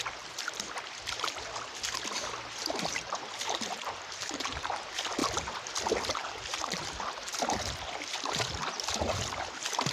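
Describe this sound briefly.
Shallow river water sloshing and splashing close to the microphone in an irregular run of small splashes, growing a little louder over time.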